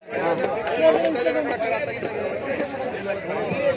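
Overlapping chatter of a group of men talking at once close by, starting a moment in.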